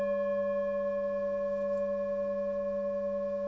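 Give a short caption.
A hand-held 17.5 cm five-metal singing bowl, with a fundamental near 189 Hz, ringing with a low tone that pulses in a slow wobble over several higher overtones.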